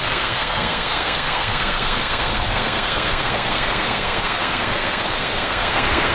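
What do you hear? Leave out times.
Waterfall dropping from a rock overhang into a shallow pool: a steady rushing splash of falling water, with a few low bumps.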